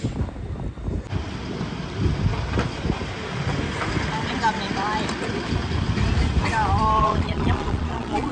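Loud, low rumbling background noise, with other people's voices talking in the background around the middle and later part, and a few short knocks.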